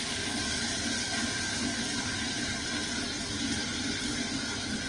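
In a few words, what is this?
frying oil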